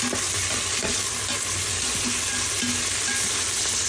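Onions, green chillies and herbs sizzling steadily in the stainless steel inner pot of an Instant Pot on sauté mode, stirred with a slotted metal spatula that clinks and scrapes against the pot several times.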